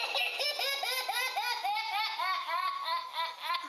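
A small boy laughing hard while being tickled: an unbroken run of quick, high-pitched laughs, several a second.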